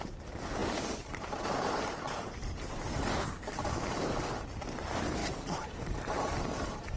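Skis carving and scraping on groomed snow: a hiss that swells and fades every second or so as the turns go, over a low rumble.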